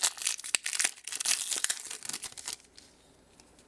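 Thin plastic wrapper crinkling and tearing in hands as a trading card is unwrapped, dense crackling for about the first three seconds, then going quiet.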